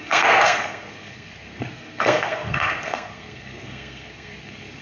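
Handling noise from small rotary-tool accessories and their packaging being picked up and set down over a plastic case: a sharp knock about a third of a second in that fades over about half a second, then a few softer knocks and rustles between two and three seconds in.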